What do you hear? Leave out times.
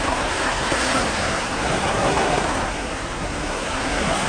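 Ocean surf: waves breaking and washing in.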